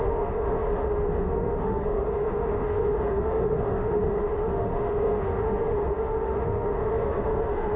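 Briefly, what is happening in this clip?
Steady, loud rush of wind over a handlebar-mounted camera on a fast downhill ride, with tyre and road noise underneath and a constant hum throughout.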